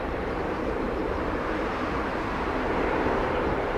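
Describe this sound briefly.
Bombardier DHC-8-Q400 taxiing on its two Pratt & Whitney PW150A turboprops.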